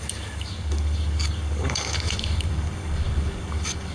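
A small wrench tapping and clicking against a brass fitting as it is threaded and tightened into the port of an electric fuel pump: a handful of sharp, irregular clicks over a steady low hum.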